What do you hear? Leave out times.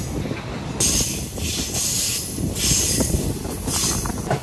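Passenger train coaches running along the track, heard from an open doorway: a continuous low rumble of wheels on rails, with a high-pitched noise that comes and goes several times.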